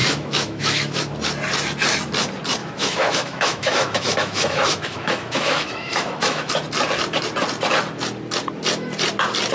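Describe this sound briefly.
A small hand tool scraping and rubbing over fresh cement render in quick, repeated back-and-forth strokes, texturing a faux-stone wall surface.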